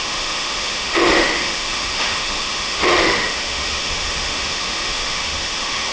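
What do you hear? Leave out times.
Puffing Billy's Garratt steam locomotive working slowly.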